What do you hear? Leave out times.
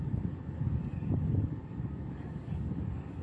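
Heavy construction machinery, most likely the crawler crane's diesel engine, running as a steady low rumble mixed with wind buffeting on the microphone.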